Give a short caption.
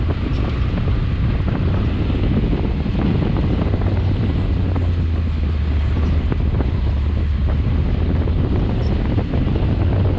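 Wind buffeting the microphone over the steady low drone of a Can-Am X3 XRC Turbo's three-cylinder turbocharged engine under way on sand.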